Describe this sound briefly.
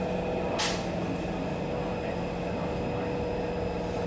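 Interior running noise of a C151 MRT train.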